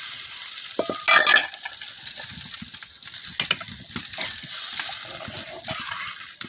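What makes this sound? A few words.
frying pan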